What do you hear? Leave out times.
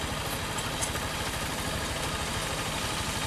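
Single-cylinder diesel engine of a two-wheel hand tractor running steadily while it pulls a plough through the field.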